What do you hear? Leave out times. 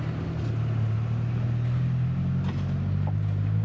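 Banger race cars' engines revving up and down as they race.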